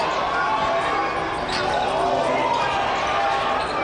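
A basketball being dribbled on a hardwood gym floor over steady crowd chatter in a large hall. A few short squeals, rising and falling, come about one and a half to two and a half seconds in, in the manner of sneakers squeaking on the court.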